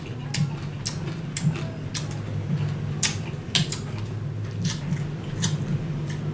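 A person chewing and crunching a mouthful of Thai-style salad with salted crab, with sharp, irregular crunches and mouth clicks over a steady low hum.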